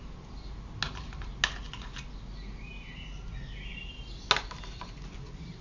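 A metal spoon clicking lightly against a plastic tub and a ceramic plate while vinaigrette is spooned over the dish: a few sharp clicks, the loudest about four and a half seconds in. Faint bird chirps in the background.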